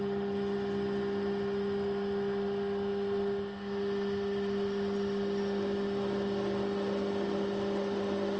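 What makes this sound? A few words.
lathe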